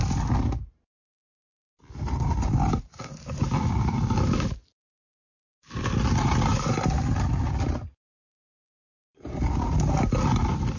Sound effects > Other
Stone muted - Scraping with grass
Granular stone pushed onto a stone and grass surface. * No background noise. * No reverb nor echo. * Clean sound, close range. Recorded with Iphone or Thomann micro t.bone SC 420.